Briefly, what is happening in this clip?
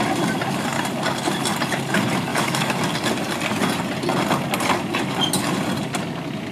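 Nissan N230 mini excavator's three-cylinder engine running steadily, with frequent short clicks and clanks over it.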